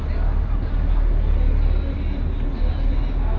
旗津區振興里, Kaohsiung City - In the small square
In the small square, Tourist, Hot weather, Birds